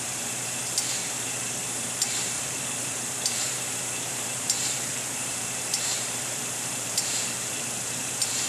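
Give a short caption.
ATV SRO 702/704 reflow oven running: a steady hum and hiss.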